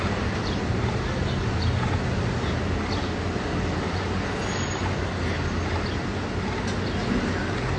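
Steady street traffic noise: a continuous low rumble of passing and idling vehicles.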